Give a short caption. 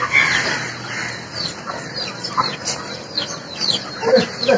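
Young chickens peeping and clucking: short, high, falling peeps keep coming.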